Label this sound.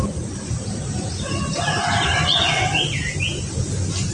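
rooster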